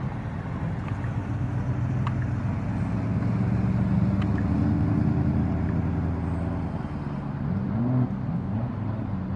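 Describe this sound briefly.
Holden HQ Monaro coupes driving past with engines running.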